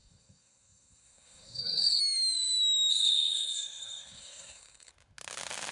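A Knetter King category 1 ground firework going off: a loud whistle that falls slowly in pitch for about three seconds, then about a second of dense crackling, ending in one sharp crack.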